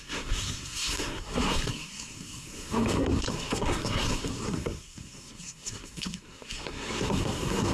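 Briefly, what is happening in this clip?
Noises of fishing from a kayak: water against the hull, scattered knocks and rattles from gear and movement on board, and bursts of low rumble.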